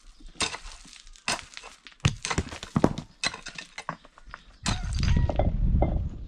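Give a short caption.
Rocks and stones clinking and knocking together, and a digging tool striking stony ground, in a quick irregular series of sharp strikes.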